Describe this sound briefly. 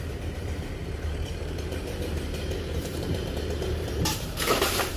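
Chainsaw running steadily at idle.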